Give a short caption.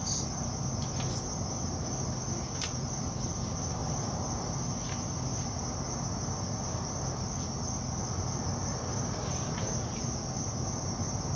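Crickets chirping in a steady, continuous high trill over a faint low background rumble, with a few faint clicks.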